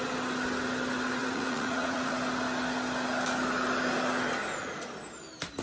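RevAir reverse-air hair dryer running: a steady vacuum-like rush of air with a low hum as it sucks the hair into its wand. About five seconds in it is switched off and winds down, its pitch falling, followed by a few sharp knocks of handling.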